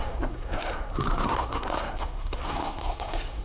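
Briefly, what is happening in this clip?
Close-miked biting, crunching and chewing of crispy fried pork, with many sharp crunches in quick succession.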